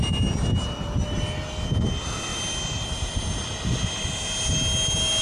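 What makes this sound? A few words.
RC jet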